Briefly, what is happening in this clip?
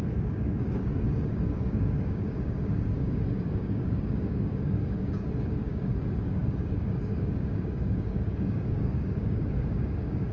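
Steady low rumble of an Airbus A380's engines and airflow heard inside the passenger cabin during the descent to land.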